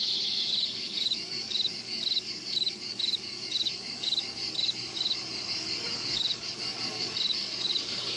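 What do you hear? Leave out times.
Insects chirping.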